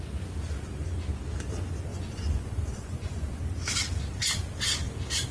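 A low steady hum, with four short rubbing, scraping rustles in the second half as small objects are handled.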